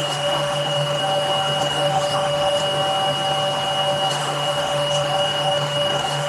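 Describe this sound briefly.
Steady electrical hum with several constant high-pitched tones over it, picked up by an open video-call microphone. Faint scattered ticks come through now and then.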